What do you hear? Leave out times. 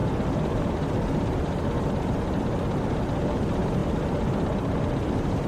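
Diesel U-boat engine room with the submarine's diesel engines running steadily: a loud, constant drone with its weight in the low range and no change in pitch or level.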